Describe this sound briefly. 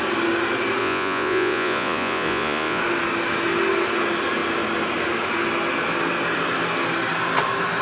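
Oxy-Dry Workhorse upright vacuum cleaner running steadily on carpet, with a held hum under its airflow noise.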